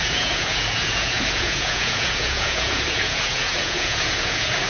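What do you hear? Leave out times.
Steady background hiss with an uneven low rumble, and a few faint, short high chirps scattered through it.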